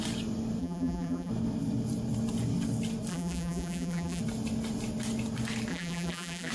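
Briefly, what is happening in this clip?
Knife cutting through a soft, moist carrot-pineapple cake.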